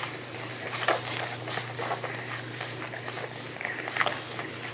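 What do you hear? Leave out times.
Boxer puppies nursing from their mother: irregular soft suckling and snuffling noises, with a few brief high squeaks from the pups.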